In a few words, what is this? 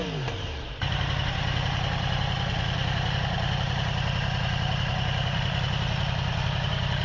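motorcycle engine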